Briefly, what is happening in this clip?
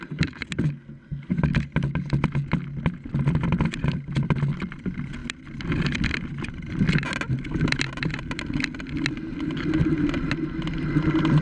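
Mountain bike descending a rough woodland dirt trail: a constant clatter and rattle of the bike over roots and bumps, with tyre noise and wind rumble on the microphone.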